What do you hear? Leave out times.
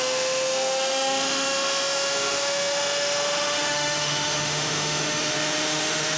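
Stock BMW 335's turbocharged straight-six making a full-throttle pull on a chassis dyno.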